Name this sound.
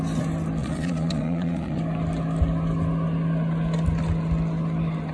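engine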